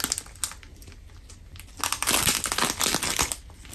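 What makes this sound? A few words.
plastic packaging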